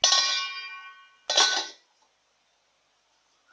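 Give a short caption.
Cooking-utensil clatter: a metal spoon knocking a few times against a clay pot.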